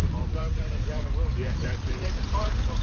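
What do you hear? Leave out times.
Low, gusting wind rumble on the microphone, with the faint, indistinct chatter of people talking in the background.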